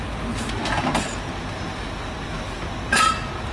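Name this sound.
street traffic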